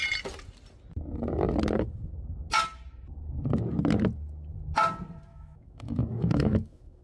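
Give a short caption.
A string of separate smashing impacts, one after another, with glass shattering.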